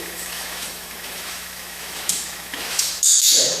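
Footsteps on foam floor mats as a person walks around a sitting dog: a few light taps, then a short scuffing sound just past three seconds, over a faint steady hum.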